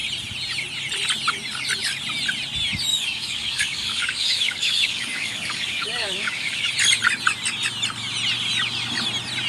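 A flock of month-old native chickens peeping and chirping continuously, many short high falling chirps overlapping.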